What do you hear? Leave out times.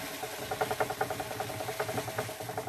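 Hand-cranked Ashford drum carder, its wire-clothed drums whirring as they turn with merino fibre on them, over a steady hum.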